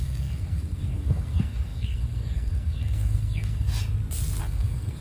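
Charcoal fire under fish on a wire grill rack, giving a few sharp crackles and pops over a low steady rumble, with short falling chirps throughout.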